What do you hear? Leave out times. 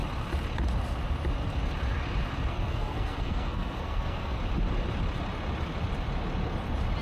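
City street traffic noise with a steady low rumble, heard from a moving bicycle.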